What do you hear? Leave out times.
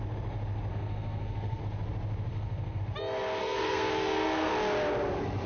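Freight train passing close at a grade crossing. A diesel locomotive's engine hums as it nears.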